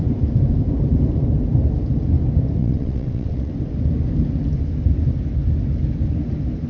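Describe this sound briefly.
Rolling thunder, a low continuous rumble that eases off slightly as it goes, with rain falling.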